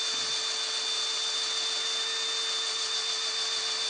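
18V cordless drill (a Makita replica) in low gear, boring a 26 mm auger bit into a block of wood: the motor runs with a steady whine under load, and at the low speed it keeps turning through the wood without stalling. It stops abruptly at the very end.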